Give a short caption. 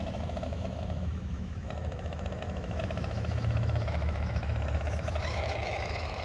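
WPL C34 RC crawler's 370 electric motor and two-speed gearbox whirring under load as the truck climbs.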